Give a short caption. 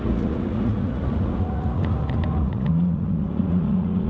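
BMW 118d's four-cylinder turbodiesel heard from inside the cabin at track speed, over steady road and tyre noise.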